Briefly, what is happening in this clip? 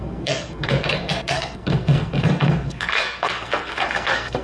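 Kitchen handling sounds from making a protein shake: sharp knocks and clicks of plastic blender cups, lids and scoops, and loud noisy stretches of pouring.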